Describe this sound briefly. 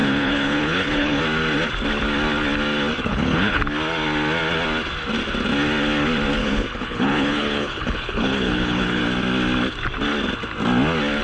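2016 Husqvarna TE250 single-cylinder two-stroke dirt bike engine running under throttle on a dirt trail.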